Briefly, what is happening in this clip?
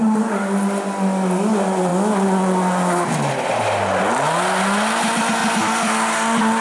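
Rally car engines revved hard and backed off again and again through tight slalom turns, with tyres skidding on loose gravel.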